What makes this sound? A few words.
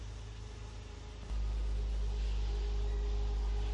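car engine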